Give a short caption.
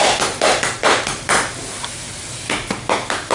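Puppies' claws clicking on a hard floor as they walk and scamper.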